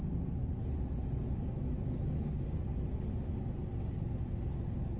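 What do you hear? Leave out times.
Steady low engine rumble of road traffic, heard from inside a car's cabin.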